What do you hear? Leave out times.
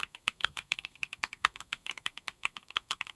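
Fast, continuous typing on a Monsgeek M2 mechanical keyboard with a polycarbonate plate, Domikey Deep Sea linear switches and Domikey Fading cherry-profile keycaps: a dense run of keystroke clacks.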